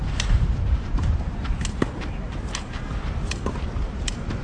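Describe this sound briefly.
Tennis being played: a string of sharp, irregular clicks of racquets striking the ball, the ball bouncing and shoes on the court, over a steady low rumble.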